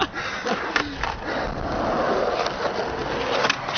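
Skateboard on concrete: the board strikes the ground with sharp clacks near the start, about a second in and again near the end, its wheels rolling steadily in between, during a flip trick.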